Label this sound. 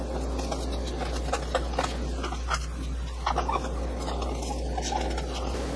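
spatula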